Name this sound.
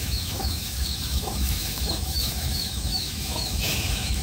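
birds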